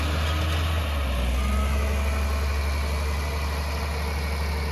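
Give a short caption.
Heavy diesel engine of earthmoving machinery running steadily with a deep low hum.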